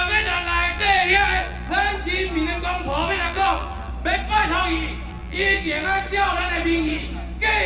Protest rally, Shouting slogans, Binaural recordings, Sony PCM D50 + Soundman OKM II
中正區 (Zhongzheng), 台北市 (Taipei City), 中華民國, 15 October 2013, ~10:00